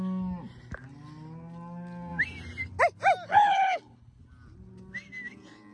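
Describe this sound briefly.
A herd of beef cows and calves mooing and bawling without pause, many calls overlapping, deep cow moos under higher calf calls.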